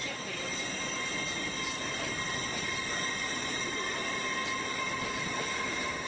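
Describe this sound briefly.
Hull Trains Class 802 'Paragon' bi-mode train pulling out past the station, its running gear rumbling continuously under several steady high-pitched tones.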